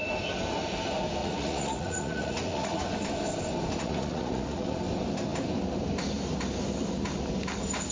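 Kintetsu 260 series narrow-gauge electric train heard from the cab: a loud, steady running rumble with sharp clicks of the wheels over rail joints and some wheel squeal, as the train slows for a stop. The train has old-style nose-suspended traction motors.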